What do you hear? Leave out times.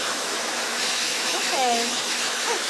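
Pet grooming blow dryer blowing a steady rush of air through its hose and nozzle onto a wet dog's coat.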